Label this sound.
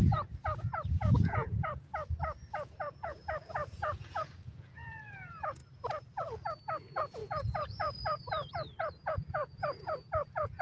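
francolin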